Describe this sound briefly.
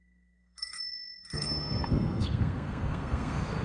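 A small bright bell rung in two quick double dings, the rings dying away between them.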